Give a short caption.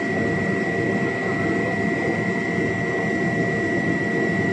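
Pet food extrusion line machinery running.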